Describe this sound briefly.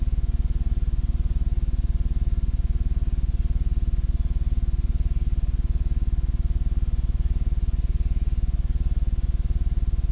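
Steady low electrical hum with faint hiss from the blank end of a videotape transfer, with no programme sound on it.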